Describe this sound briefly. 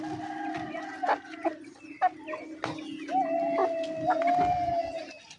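Plymouth Rock x Rhode Island Red crossbred hens clucking softly while they forage.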